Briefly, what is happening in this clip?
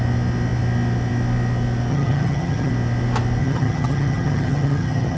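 A steady low hum of room equipment or ventilation.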